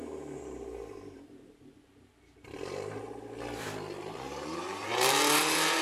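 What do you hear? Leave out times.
Volkswagen Golf 6 1.4 turbo four-cylinder engine through a modified valved exhaust (catalytic converter removed, flame arrestor fitted, straight pipe in place of the resonator, dual stainless tip), revved from idle.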